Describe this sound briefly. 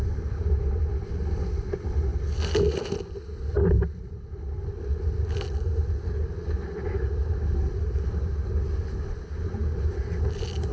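Wind buffeting the microphone of a camera on a Hobie Cat 16 catamaran sailing at speed, with water rushing past the hulls.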